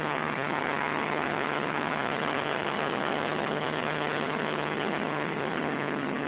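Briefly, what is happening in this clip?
Fighter jet engines roaring loudly and steadily during low high-speed passes.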